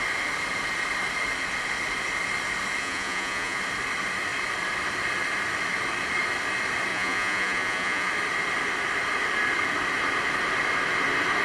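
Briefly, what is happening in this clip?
Constant machinery noise of a container ship's engine room.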